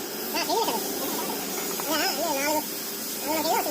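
A high-pitched voice making short, warbling babbling sounds in three brief phrases about a second apart, over a faint steady hum.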